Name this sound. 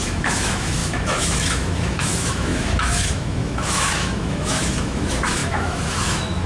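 trowel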